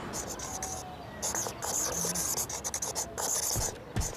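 A pen scribbling on paper in quick, uneven scratchy strokes, with two soft thumps near the end.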